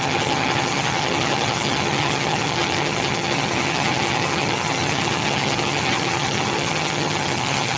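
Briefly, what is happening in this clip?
Sawmill saw and its drive engine running steadily, the blade cutting through timber.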